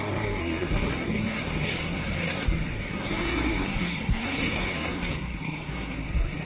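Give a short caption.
Off-road motorcycle engine running, its revs rising and falling as it rides, with two sharp knocks late on.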